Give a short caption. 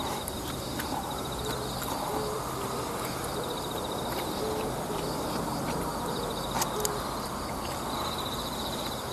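Rural outdoor ambience: insects trilling in short, repeated pulsing bursts.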